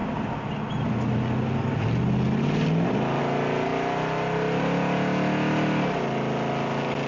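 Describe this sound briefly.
1973 Dodge Charger's 400 Magnum big-block V8 accelerating at full throttle.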